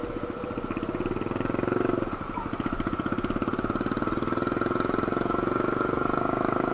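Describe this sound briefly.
Motorcycle engine running while riding along a road, with wind and road noise; the sound grows gradually louder as the bike speeds up.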